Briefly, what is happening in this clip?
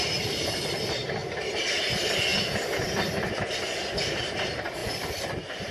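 LNER Thompson B1 steam locomotive No. 1264 passing under power, with loud, fast exhaust beats.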